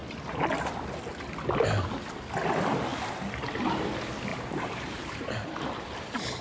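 Kayak paddle strokes, the blades dipping and splashing into the river in a rhythm of roughly one stroke a second, over a steady wash of moving water.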